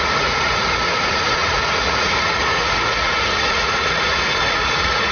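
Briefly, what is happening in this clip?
Handheld gas brazing torch burning with a steady hiss while its flame heats a copper pipe joint for brazing.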